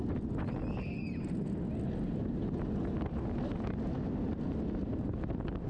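Heavy wind buffeting the microphone over the low rumble of a steel roller coaster train racing along its track. About half a second in, a brief high-pitched cry rises and falls above the noise.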